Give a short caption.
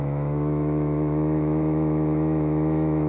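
Model aircraft engine in a scale Hurricane running on the ground: it idles, is throttled up in steps to a steady high rev.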